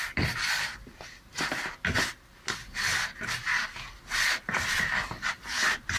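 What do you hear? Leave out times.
A hand kneading soft yeast dough in a plastic bowl: irregular squishing, rubbing strokes of dough pressed and folded against the bowl.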